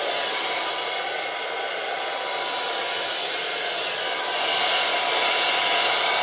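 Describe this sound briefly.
Handheld hair dryer blowing continuously, a steady rush of air with a thin steady whine from its motor.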